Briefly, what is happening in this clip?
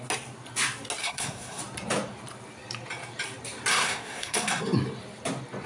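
Close-up eating by hand: fingers scooping rice and bamboo shoots off a plate, with irregular clicks and taps against the plate and the wet sounds of chewing.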